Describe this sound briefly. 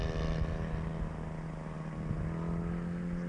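Engine and propeller of a 116-inch Skywing NG RC aerobatic plane running in flight.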